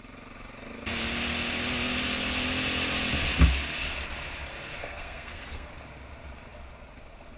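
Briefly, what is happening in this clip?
Dirt bike engine running while being ridden, with wind noise on the microphone.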